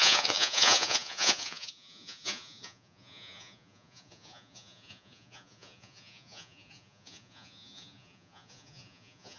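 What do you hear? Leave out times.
Foil Magic.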